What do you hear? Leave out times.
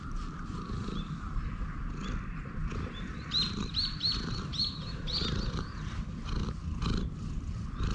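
Brown tabby cat purring steadily right at the microphone while being stroked, with the rustle and knock of fur and hand brushing against the camera.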